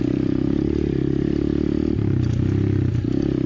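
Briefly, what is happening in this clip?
Apollo RFZ 125cc pit bike's single-cylinder four-stroke engine running under way on a trail ride, revs rising and falling with the throttle.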